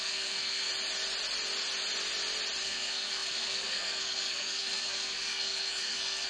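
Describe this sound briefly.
Bench polishing machine running steadily, its brush wheel spinning as metal woodwind keys are held against it with polishing paste: a constant whirring hiss with a steady hum.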